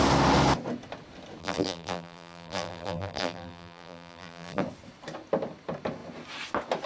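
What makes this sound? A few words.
mower deck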